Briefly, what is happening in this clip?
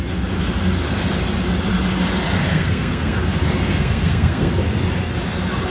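CSX double-stack intermodal freight train running past at speed: the container well cars roll by with a steady heavy rumble of steel wheels on rail.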